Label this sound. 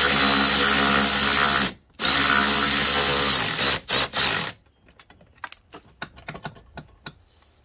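cordless ratchet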